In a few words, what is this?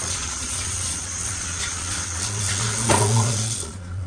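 water tap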